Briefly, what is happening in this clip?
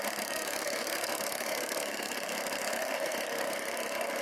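OS 120 four-stroke model aircraft engine on an RC Tiger Moth biplane running steadily as the plane taxis on grass.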